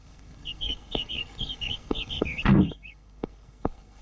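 Birds chirping in quick repeated chirps, with a single heavy thud of a Hindustan Ambassador's car door being shut a little before the end. Footsteps tap about twice a second throughout.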